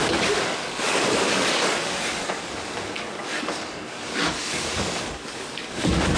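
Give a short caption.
Large cardboard box holding a miter saw scraping and rustling as it is slid off a wooden workbench, with a few knocks.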